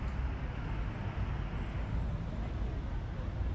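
Busy street ambience: a steady mix of indistinct crowd voices and traffic rumble, with no single sound standing out.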